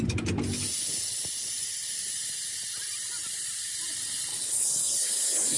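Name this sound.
tyre air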